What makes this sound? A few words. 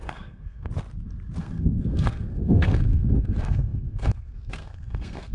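footsteps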